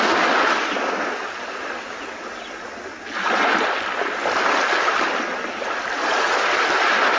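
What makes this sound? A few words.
waves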